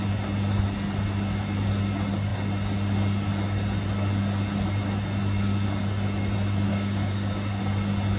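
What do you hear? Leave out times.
Samsung and Gorenje front-loading washing machines running their wash cycles, drums turning bulky loads of laundry, with a steady motor hum and small swells as the loads tumble.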